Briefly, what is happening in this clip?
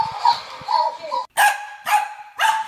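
A small dog barking over and over in short, sharp yips, in quick clusters with brief pauses between them.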